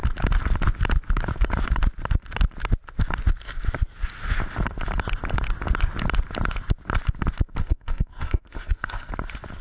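Rapid, irregular knocking and scuffing from a GoPro hung on a running pit bull's neck, the camera case bumping against the dog and its collar with each stride.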